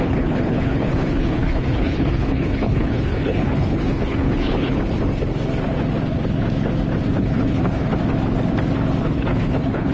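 Motorboat engine running steadily under way, with wind buffeting the microphone.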